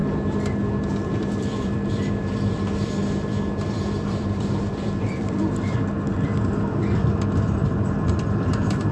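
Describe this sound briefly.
Class 399 tram-train (Stadler Citylink) running, heard from inside the driver's cab: a steady hum with several fixed tones over the rumble of the wheels on the track, with scattered short clicks.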